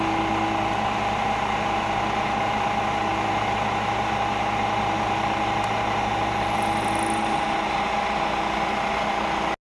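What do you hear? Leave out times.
Variable-speed Bridgeport Series 1 milling machine switched on with a click.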